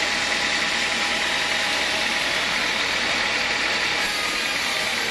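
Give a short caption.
Band sawmill running steadily, its blade cutting lengthwise through a hard acacia log, with the motor and blade noise holding an even level throughout.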